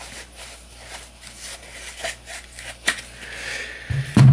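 A microfiber cloth rubbing softly over a Glock 19X pistol during its final wipe-down, with small handling clicks and one sharp click about three seconds in. Near the end comes a loud thump as the pistol is set down on the mat.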